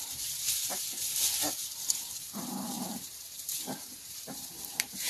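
Ten-day-old Akita Inu puppies in the nest making faint little grunts and squeaks, with one longer, lower whimper a little past halfway.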